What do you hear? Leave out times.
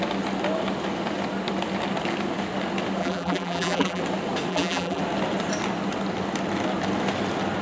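Steady street ambience at a busy bus and trolleybus stop: a constant low hum over a wash of traffic noise.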